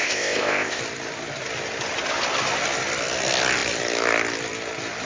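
Motorcycle engines revving hard as stunt bikes circle the vertical wooden wall of a well-of-death pit, with a car also on the wall. The engine note swells and bends up and down in pitch as the machines sweep past, loudest twice: about a second in and again near the end.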